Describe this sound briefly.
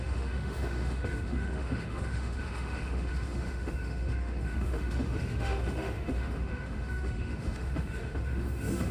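Freight train of tank cars rolling past a grade crossing: a steady low rumble of steel wheels on rail, with clicking as the wheelsets pass over rail joints. A thin, steady, high squeal from the wheels runs over it.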